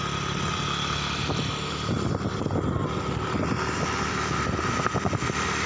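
Motorcycle engine running as it rides along a road, an uneven rumble.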